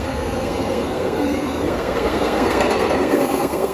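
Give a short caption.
Amtrak passenger train rolling past, its wheels clattering on the rails.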